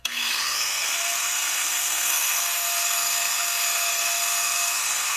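Miter saw switched on about a quarter second in, its whine rising as the blade spins up, then running steadily at full speed while the blade is brought down through a glued-up block of plywood and hardboard to cut a thin slice.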